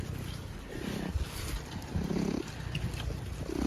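Domestic tabby cat purring right against the microphone, with its fur brushing over it in a few soft rubs.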